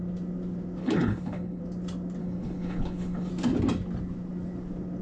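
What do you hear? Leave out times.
Rummaging in a refrigerator.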